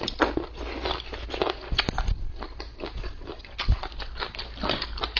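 Close-miked chewing and slurping of boneless chicken feet in chili oil: a rapid run of short mouth clicks and smacks.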